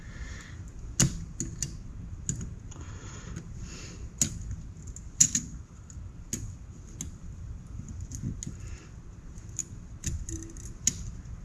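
Irregular sharp metal clicks and brief scraping as small steel retaining parts are pressed and worked by hand into the billet case of a Halo differential locker.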